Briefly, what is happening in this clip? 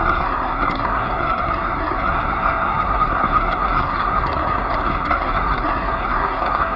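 Steady wind and engine noise of a motorcycle cruising at an even speed, heard from a camera mounted on the bike.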